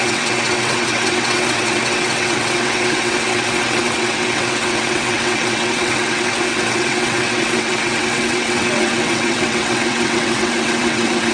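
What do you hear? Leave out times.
KitchenAid Artisan stand mixer motor running steadily on high speed, its whisk whipping egg whites into Italian meringue while hot sugar syrup is poured in. A constant motor hum with a steady whine.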